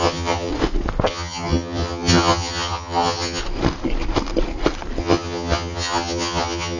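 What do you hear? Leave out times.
Shaved ice being chewed and crunched, with a metal spoon scooping through the ice in the bowl: a close, steady stream of crisp crackles and small crunches.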